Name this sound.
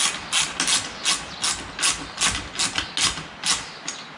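ratchet wrench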